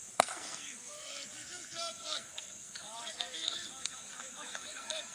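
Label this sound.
cricket bat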